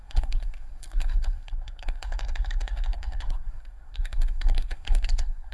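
Typing on a computer keyboard: two quick runs of keystrokes with a brief pause between them.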